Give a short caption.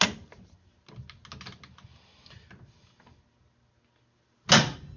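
Sharp metal clicks and knocks from handling the stopped metal lathe's tool post and carriage handles: a few in quick succession.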